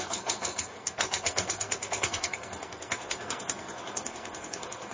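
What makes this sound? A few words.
engine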